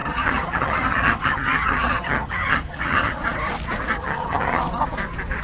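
A flock of chickens clucking and squawking in a busy, overlapping chatter as they crowd around and peck at turkey scraps.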